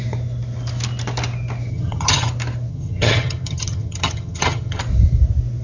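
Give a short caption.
Plastic Lego pieces clicking and tapping as a section of a brick-built model ship is set back in place and handled: scattered sharp clicks.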